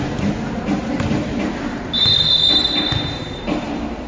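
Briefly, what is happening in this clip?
A volleyball striking and bouncing with dull thuds.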